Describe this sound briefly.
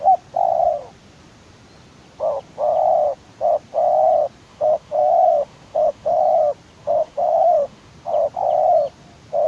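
Spotted dove (terkukur) cooing over and over in short phrases with pauses between them.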